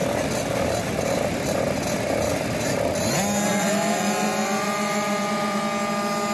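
Several kids' 50cc two-stroke motocross bikes revving at the starting gate. About three seconds in, one engine revs sharply up and is held at a steady high pitch while the others climb more slowly, waiting for the gate to drop.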